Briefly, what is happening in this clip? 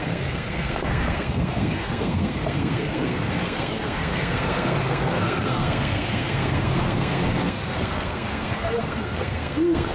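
Outdoor street ambience: wind rumbling on the microphone, with scattered footstep-like clicks and indistinct voices in the background.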